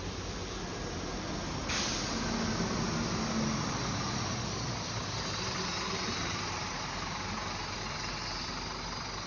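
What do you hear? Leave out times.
City diesel buses pulling in and driving off, engines running with tyre hiss on a wet road.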